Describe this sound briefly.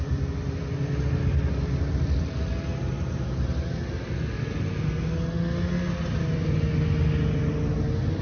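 A group of snowmobiles riding past one after another, their engines running continuously and swelling and fading as each sled passes, the pitch bending up and down.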